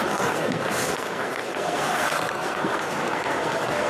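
Ice hockey arena crowd noise, with many scattered sharp clicks and scrapes from play on the ice: sticks, puck and skates.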